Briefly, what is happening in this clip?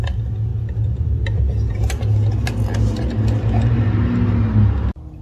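Scattered light clicks and taps as a restored 1970s flashlight is handled and turned over: its case, belt clip and lamp head knocking against the hands.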